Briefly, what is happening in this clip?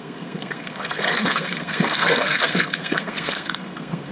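A small hooked Guadalupe bass splashing at the water's surface as it is reeled up beside a kayak.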